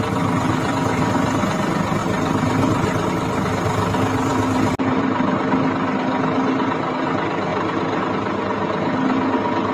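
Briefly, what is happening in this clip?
Engine running steadily at an even pitch, like a tractor at idle.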